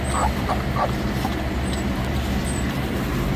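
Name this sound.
puppy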